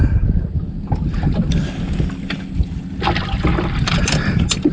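Wind rumbling on the microphone aboard a small fishing boat, with scattered clicks and knocks of handling that grow busier in the last couple of seconds, and a faint steady hum starting about halfway in.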